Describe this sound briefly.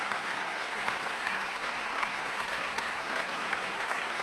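A large concert-hall audience applauding steadily after a performance: a dense, even wash of many hands clapping that holds at the same level throughout.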